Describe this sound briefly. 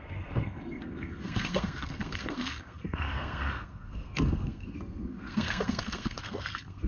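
A seagull hooked on a jerkbait lure thrashing on the water surface.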